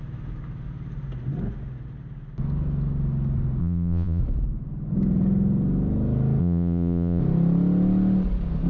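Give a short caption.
Ford Mustang S650 GT's 5.0-litre V8 accelerating hard. Its pitch climbs and drops back at each upshift several times.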